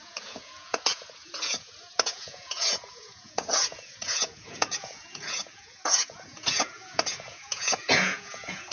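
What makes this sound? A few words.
stirring pan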